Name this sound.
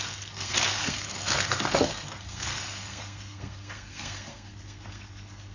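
packaging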